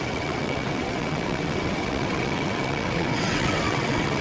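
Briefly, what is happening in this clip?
British Rail Class 31 diesel-electric locomotive running slowly as it approaches, its engine and wheels growing steadily louder, with a steady high tone throughout.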